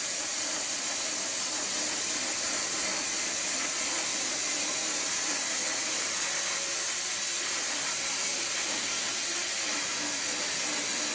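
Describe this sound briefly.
Homemade electric bandsaw mill sawing through an elm log: a steady hiss of the blade cutting, with a low motor hum underneath.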